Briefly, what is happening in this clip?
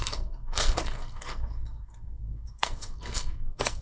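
Hands handling and opening a sealed cardboard trading-card box: irregular crinkling of its plastic wrap, with clicks and taps on the cardboard.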